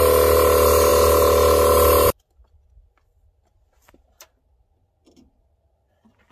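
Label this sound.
air compressor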